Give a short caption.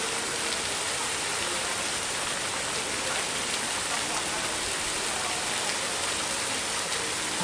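Steady hiss of water from fountain jets spraying up and splashing back down.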